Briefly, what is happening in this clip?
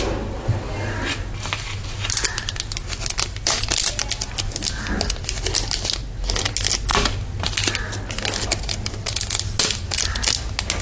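Plastic candy wrapper crinkling and crackling as fingers handle it, with sharp crackles scattered throughout.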